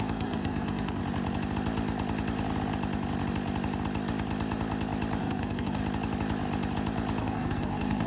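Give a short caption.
Husqvarna 455 Rancher two-stroke chainsaw running at a steady, even speed.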